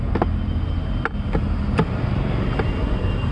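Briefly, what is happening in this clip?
Scattered clicks and knocks of hands handling the ECM unit and plastic fittings in a car's engine bay.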